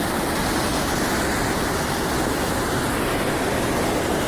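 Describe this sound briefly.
Steady rushing roar of river water pouring over a low-head dam.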